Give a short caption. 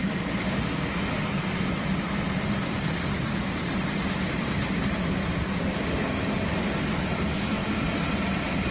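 Three-cylinder A1 Pacific steam locomotive 60163 Tornado working hard.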